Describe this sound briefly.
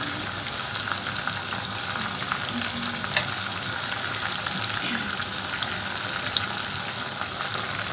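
Masala-coated chicken pieces frying in hot oil in a pan: a steady sizzle with scattered sharp pops and crackles.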